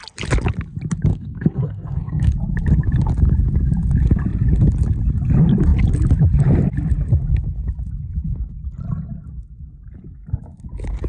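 Swimming strokes heard through a phone's microphone held underwater: a muffled, low churning and sloshing of water, loudest in the middle and dying down near the end.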